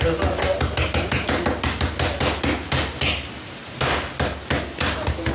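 Hands slapping and patting pizza dough against a stone counter: a quick run of sharp slaps, about five a second, then a brief pause about three seconds in and a few slower slaps.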